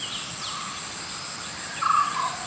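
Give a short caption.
Water pouring into a metal pot of raw rice.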